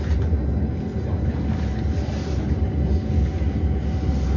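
Stockholm metro train heard from inside the car while it moves: a steady low rumble with a faint steady whine held above it.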